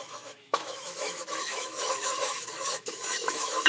Ballantyne East, Charlotte, NC, USA - Audio Documentary, Sense of Places
Cooking with alison and making chicken pasta
16 September 2016